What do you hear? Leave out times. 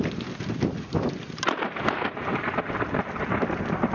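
Heavy rain with drops pattering close on the microphone, and thunder from a lightning strike about 900 m away.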